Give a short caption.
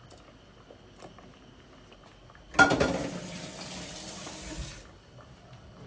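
Light clinks of fresh anchovies and a plastic bowl against a steel cooking pot.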